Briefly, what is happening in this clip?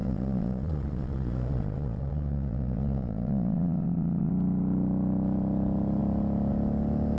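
Motorcycle engine heard from the rider's seat while riding, its pitch climbing as it accelerates and stepping down at gear changes or easing off, several times over, with steady cruising stretches between.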